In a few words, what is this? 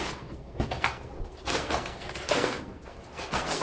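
wading footsteps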